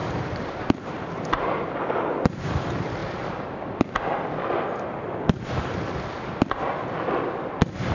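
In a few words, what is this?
fireworks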